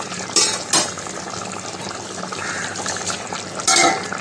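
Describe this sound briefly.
Chicken and potato curry simmering in a metal kadai with a steady low bubbling.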